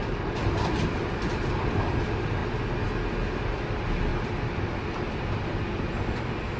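Train running along the rails: a steady running noise with scattered light clicks.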